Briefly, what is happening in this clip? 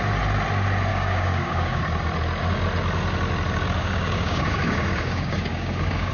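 Swaraj 735 tractor diesel engine running steadily, with a low, even engine beat.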